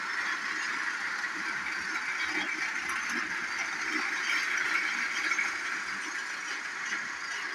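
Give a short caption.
Tomy Fearless Freddie battery-powered toy train running laps of its plastic track: a steady motor whirr with light clicks from the wheels, rising and falling in loudness as it goes round the oval.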